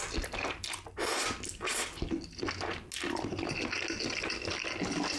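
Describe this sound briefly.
Close-miked eating sounds from spicy fire noodles coated in cheese sauce, stirred with chopsticks and chewed: dense wet, sticky clicks and squelches.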